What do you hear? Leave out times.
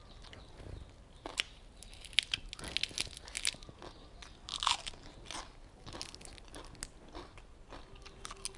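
A person biting and chewing crunchy food close to a clip-on microphone.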